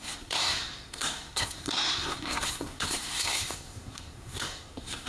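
Paper banknotes rustling and flicking as they are handled and slid into a clear acrylic money tray, an irregular run of short, crisp swishes.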